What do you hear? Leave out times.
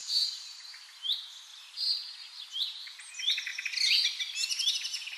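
Small songbirds chirping and twittering in quick, high phrases, over and over.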